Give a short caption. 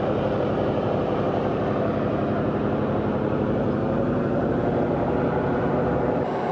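Fishing vessel's diesel engines running steadily, a loud low drone.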